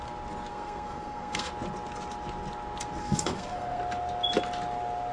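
A steady whine made of several pitches, with a few light clicks and rustles as wire leads are handled.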